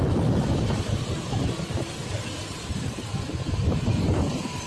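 Street traffic: motorbikes and cars going by in a steady low rumble.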